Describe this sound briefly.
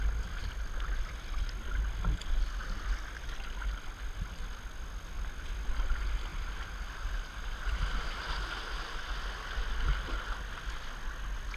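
Water splashing and rushing along the plastic hull of a kayak being paddled on a fast river, with paddle blades dipping, over a steady low rumble on the microphone.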